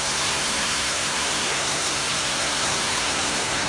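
Steady, even hiss at a low level, with no distinct strokes or rhythm.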